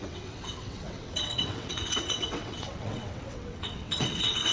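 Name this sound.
glass bottles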